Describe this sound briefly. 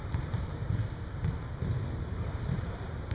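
Basketballs bouncing on a hardwood gym floor at irregular intervals, with short high sneaker squeaks, and indistinct talk echoing in a large gym.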